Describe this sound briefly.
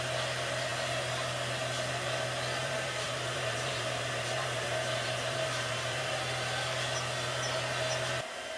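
Hair dryer with a diffuser attachment running steadily while drying curly hair.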